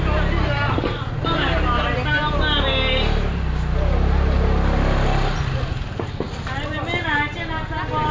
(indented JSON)
{
  "title": "楊梅第二公有市場, Yangmei District - Walk in the market",
  "date": "2017-01-18 12:23:00",
  "description": "Walk in the market",
  "latitude": "24.91",
  "longitude": "121.15",
  "altitude": "179",
  "timezone": "Asia/Taipei"
}